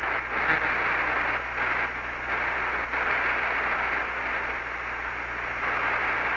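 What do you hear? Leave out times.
Radio static hiss on the Apollo 11 air-to-ground voice channel, narrow like a radio link, with a low steady hum beneath: the open channel carrying no voice.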